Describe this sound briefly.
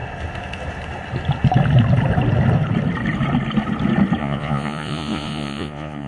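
A scuba diver breathing on a regulator underwater.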